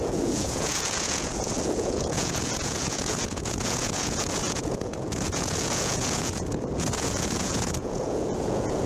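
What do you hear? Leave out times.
Wind buffeting the microphone of a camera on a Harley-Davidson motorcycle riding at highway speed: a steady loud rushing, with the motorcycle's engine and tyre noise under it. Several stronger gusts of hiss come and go.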